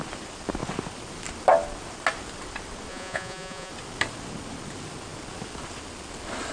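Metal maple-sap buckets knocking as they are carried and handled: a few scattered sharp clanks, the loudest about one and a half seconds in with a brief metallic ring, then two or three lighter knocks.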